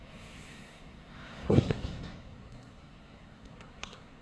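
A single dull thump a little under two seconds in, then a few sharp light clicks near the end.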